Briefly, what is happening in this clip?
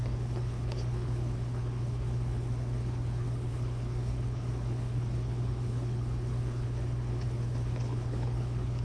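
A steady low mechanical hum with an even hiss behind it, and a few faint light clicks as a boxed vinyl figure is handled.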